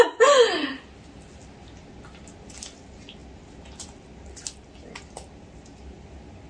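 Homemade white slime being stretched and kneaded between the hands, giving a few faint sticky squelches.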